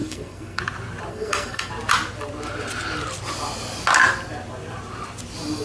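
Light plastic clicks and handling noise as a USB cable is fitted into a small DJI wireless microphone to charge it: a few sharp ticks in the first two seconds and a louder short click about four seconds in.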